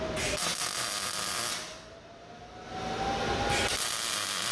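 Two tack welds on steel tubing: a welding arc hisses harshly for about a second, starting about half a second in, and again about three and a half seconds in.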